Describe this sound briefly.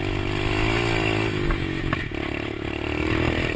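Kawasaki KLX110 pit bike's small four-stroke single-cylinder engine being ridden along a dirt trail, its pitch rising and falling as the throttle opens and closes.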